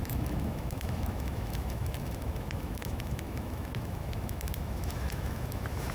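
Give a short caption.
Small fire catching in a bundle of fine, damp twigs held over the flame: faint, irregular crackles and snaps.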